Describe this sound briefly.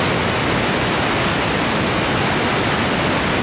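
Victoria Falls thundering close by: a loud, steady, unbroken wash of falling water.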